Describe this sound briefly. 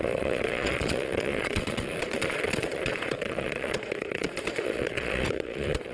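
Small-arms gunfire in a firefight: many sharp shots in quick succession, at times in rapid strings, with voices among them.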